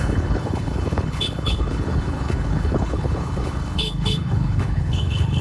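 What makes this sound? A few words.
motorcycle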